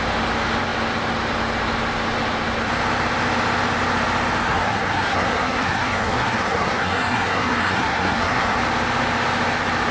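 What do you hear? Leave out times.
Train noise: a steady mechanical hum and rumble.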